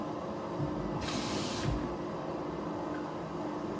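Kitchen tap running briefly into a cup: a short hiss of water about a second in, lasting under a second.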